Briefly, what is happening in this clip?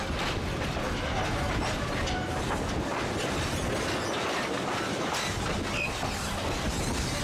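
Passenger train rolling along the track, heard from aboard a coach: a steady rumble of wheels on rail with irregular clicking and clattering.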